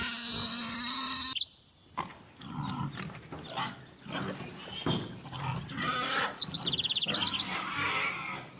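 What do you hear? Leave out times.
Pigs grunting and squealing: a long run of separate calls, some low grunts and some high-pitched squeals.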